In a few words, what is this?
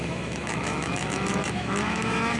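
vehicle engine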